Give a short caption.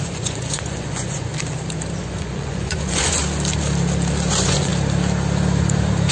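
Pruning shears snipping roots at the base of a serut (Streblus asper) shrub: a few sharp clicks.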